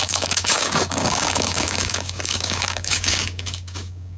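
Foil trading-card pack wrapper crinkling and tearing as it is opened by hand, a dense crackle that dies away about three and a half seconds in.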